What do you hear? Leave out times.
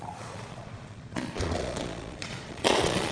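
A lábtoll-labda rally on a gym floor: sharp taps and thuds as the shuttlecock is kicked back and forth and feet land, about four strikes in all with a brief echo after each.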